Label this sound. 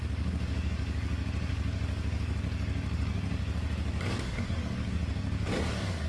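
motorcycle engine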